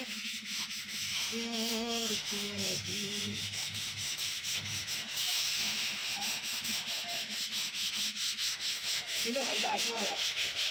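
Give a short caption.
Continuous rapid rubbing and scraping, a dense stream of fine scratchy strokes like sanding.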